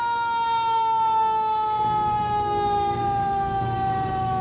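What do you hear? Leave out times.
Fire engine siren on an emergency run.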